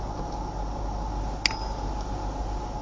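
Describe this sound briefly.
Computer mouse clicking.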